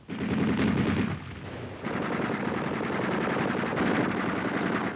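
Rapid gunfire, many shots in quick succession over a low rumble, starting about a third of a second in and going on without a break.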